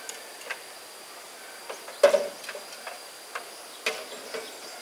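Light clicks and hollow knocks of bamboo poles against a bamboo deck, irregular, with the loudest knock about two seconds in and another about four seconds in.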